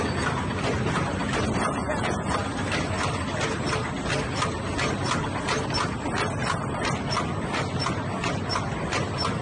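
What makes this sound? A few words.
box erecting machine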